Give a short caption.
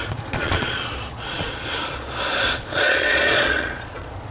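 A person breathing close to the microphone.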